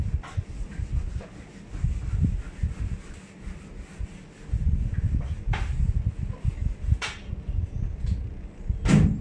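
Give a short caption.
A whiteboard being wiped with an eraser: irregular rubbing strokes against the board, mixed with low thuds and scattered knocks and clicks.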